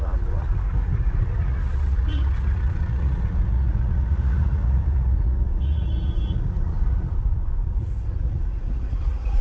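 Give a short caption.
Steady low rumble of a car driving slowly along a rough country road, engine and road noise heard from inside the car.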